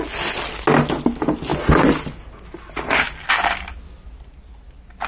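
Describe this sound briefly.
Clear plastic bag crinkling and rustling as a corded electric drill is unwrapped, in two long stretches with a quieter spell of scattered clicks and knocks from plastic cases being handled in between.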